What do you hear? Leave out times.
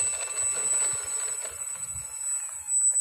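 Electric brushless motor and propeller of an RC model Cessna Skylane whining under throttle as it taxis.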